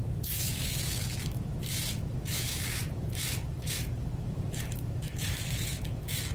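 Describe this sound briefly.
RazoRock Gamechanger 0.68 safety razor with a Feather blade scraping through lather and stubble on the cheek in an across-the-grain pass.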